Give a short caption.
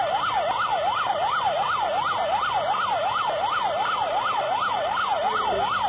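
Police vehicle siren on a fast yelp.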